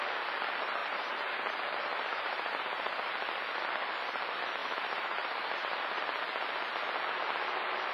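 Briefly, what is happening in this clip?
A CB radio receiver on channel 28 giving out steady static hiss with its squelch open and no station coming through.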